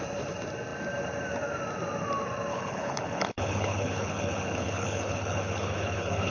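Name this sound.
ambience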